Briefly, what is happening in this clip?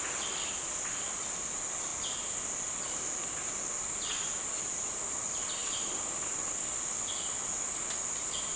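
Rainforest insect chorus: a steady high-pitched drone of insects.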